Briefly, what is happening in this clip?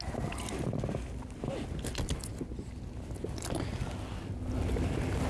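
Scattered light knocks and clicks from tackle and a just-landed whiting being handled in a small fishing boat.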